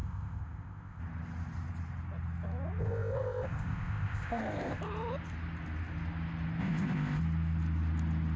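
Chickens calling twice, short wavering calls a couple of seconds apart, over a steady low rumble that grows louder about two-thirds of the way through.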